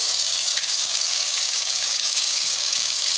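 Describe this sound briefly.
Ground onion paste frying in hot oil in an aluminium pot: a steady, even sizzle.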